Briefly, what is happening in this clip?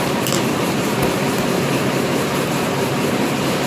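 Steady fan-like room hum, with a few light clicks and taps from craft materials being handled on a table top.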